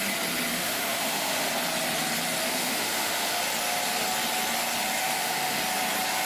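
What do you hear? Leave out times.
Seven-cylinder four-stroke radial model-aircraft engine running steadily with the propeller turning. The engine is new, still being run in and tight, so it is not yet giving full performance.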